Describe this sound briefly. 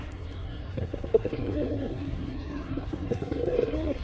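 Domestic pigeon cooing.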